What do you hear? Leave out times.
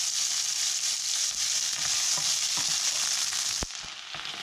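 Food sizzling in hot oil in a wok, with clicks and scrapes from stirring.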